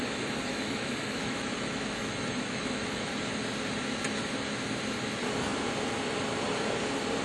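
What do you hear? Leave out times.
CNC lathe running as a grooving insert cuts a 42CrMo4 alloy steel workpiece.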